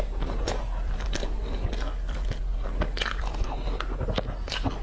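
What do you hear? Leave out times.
Close-miked biting and chewing of a soft rolled egg-crepe wrap with a meat filling: irregular wet mouth clicks and smacks throughout.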